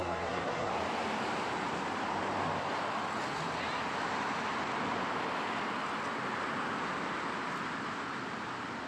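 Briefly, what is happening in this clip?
Steady road traffic passing alongside.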